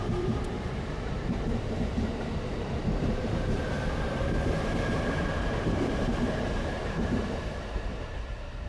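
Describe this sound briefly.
JR Musashino Line electric commuter train pulling out of the station and running past: a falling whine early on.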